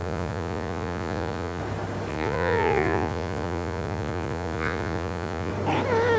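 Hungry young kitten meowing twice, each meow drawn out and dropping in pitch, with a brief faint squeak between them.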